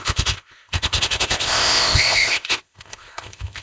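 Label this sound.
power drill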